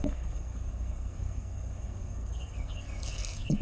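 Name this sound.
clicks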